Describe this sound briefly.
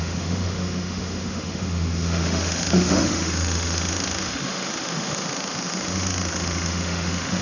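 Komatsu PC210 excavator's diesel engine running with a steady low drone while the machine works its bucket among rocks.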